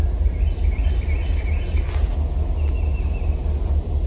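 Birds chirping in short phrases over a steady low rumble, with one brief click about two seconds in.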